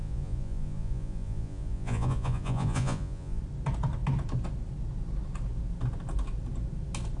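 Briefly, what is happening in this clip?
Typing on a computer keyboard: short runs of keystrokes with pauses between them, over a steady low hum.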